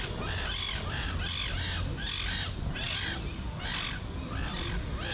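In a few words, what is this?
bird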